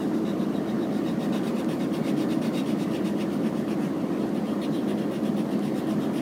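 Colored pencil scratching softly on paper in steady back-and-forth shading strokes as an area of the drawing is filled in.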